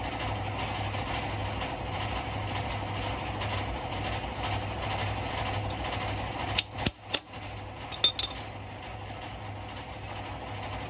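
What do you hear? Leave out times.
An engine idling steadily, a low even hum.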